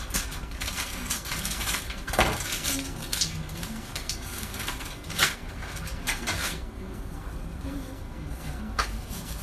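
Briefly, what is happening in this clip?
Kitchen clatter of pots, pans and utensils: irregular knocks and clinks.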